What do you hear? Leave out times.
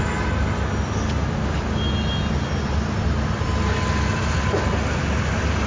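Steady low rumble of city street traffic.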